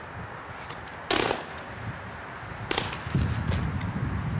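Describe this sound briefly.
Overhead power line arcing.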